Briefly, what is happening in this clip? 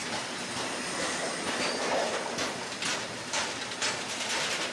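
Freight train of tank wagons rolling past close by: steady wheel rumble and clatter.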